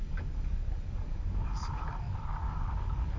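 Steady low rumble aboard a small fishing boat at sea, with a faint voice about one and a half seconds in.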